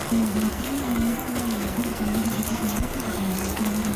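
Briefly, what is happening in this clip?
Steady rain with scattered soft clicks and crackles.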